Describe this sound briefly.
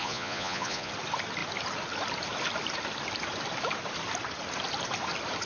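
A mountain stream flowing steadily, water running and trickling over stones.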